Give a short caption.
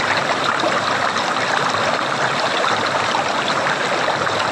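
Shallow rocky stream running over and between stones, an even, steady rush of water.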